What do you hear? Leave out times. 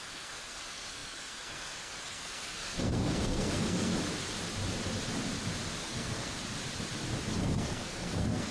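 Steady rain hiss of a thunderstorm.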